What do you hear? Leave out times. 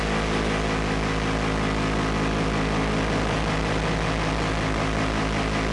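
Steady machinery hum with several steady tones from the automated pallet-stacking rack.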